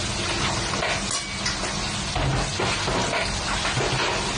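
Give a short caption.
Spatula scraping and tapping against a non-stick wok as tofu cubes are stirred: irregular short scrapes and knocks, several times over a steady low background.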